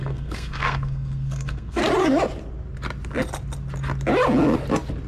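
Zipper of a backpack tool bag pulled shut in two long zips, about one and a half seconds in and again about four seconds in, with tools clicking and rustling as they are packed away.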